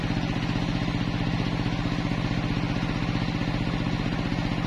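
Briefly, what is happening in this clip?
Home-built circular sawmill running steadily, its big blade ripping lengthwise through timber. A constant machine hum sits under the cutting noise, which grows brighter and eases off several times as the wood is fed through.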